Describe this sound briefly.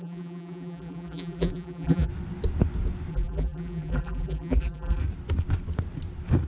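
Clicks and scrapes of hands working plastic parts and wire plug connectors on a 12-volt ride-on toy truck's motor wiring.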